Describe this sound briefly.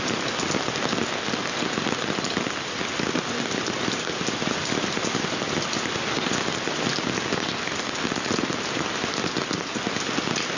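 Steady rain pattering on a surface, a dense, even hiss of many small drops.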